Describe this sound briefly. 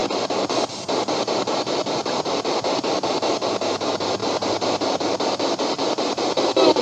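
Spirit box (radio scanner) sweeping through stations: steady static hiss chopped into rapid, even pulses.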